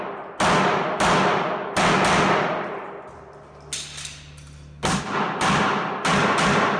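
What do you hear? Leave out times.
Semi-automatic pistol fired in rapid strings, about forty shots in five bursts broken by short pauses as the shooter moves between positions. Each shot rings with a long echo off the walls of the indoor range.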